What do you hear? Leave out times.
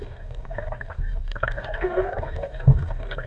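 Lake water gurgling and sloshing around a GoPro's waterproof housing mounted under a kayak, heard muffled through the case.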